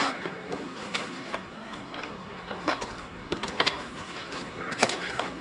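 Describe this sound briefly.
A small cardboard box being handled and opened by hand: scattered rustles, scrapes and light clicks of cardboard and packaging.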